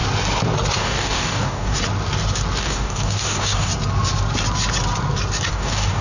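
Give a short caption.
Cut paper pieces being handled and bent: irregular paper rustling and crackling.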